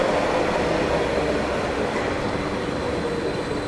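Train running past on the tracks: a steady rumble of wheels on rail with a droning tone that slowly drops in pitch, the whole sound fading a little as it goes.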